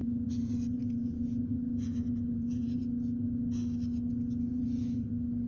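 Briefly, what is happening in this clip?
Permanent marker drawing on craft foam in many short strokes, a faint scratchy rubbing, over a steady low hum that is louder than the strokes.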